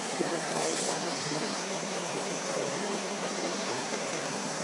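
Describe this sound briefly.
Steady rush of a shallow river flowing and rippling around the wader's legs and over stones.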